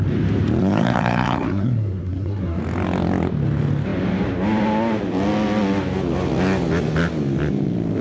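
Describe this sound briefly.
Racing quad (ATV) engines revving hard as the quads ride past one after another, their pitch rising and falling with the throttle.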